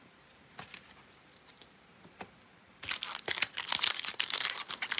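Foil Pokémon booster pack wrapper crinkling loudly as it is torn open by hand, starting about three seconds in after a few faint taps.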